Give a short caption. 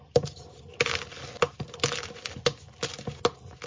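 Crunchy white gym chalk blocks being crushed and snapped apart by hand: a dense, continuous run of crisp crunches and cracks as the chalk crumbles to powder in the fingers.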